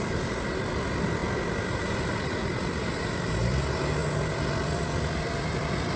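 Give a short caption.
Aircraft engines running steadily on an airport apron: a constant whine over a dense rushing noise.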